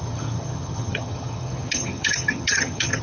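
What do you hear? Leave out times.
Manual caulk gun clicking as it is worked and pulled away from a bead of silicone.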